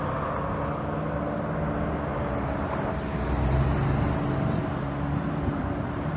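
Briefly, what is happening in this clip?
Street traffic.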